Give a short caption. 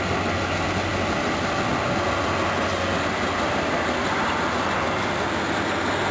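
Nordberg mobile crusher and a Kobelco SK210 excavator working demolition rubble: a steady, loud diesel machinery din with stone clattering through the crusher.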